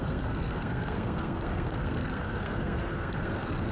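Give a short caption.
Motorcycle riding at road speed: the engine's running drone under heavy wind noise on the microphone.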